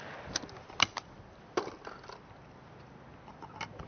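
Sharp metallic clicks and clacks of a Kemen 20-bore over-and-under shotgun being handled after a shot, as the action is broken open and the gun is reloaded. The echo of the shot fades at the start.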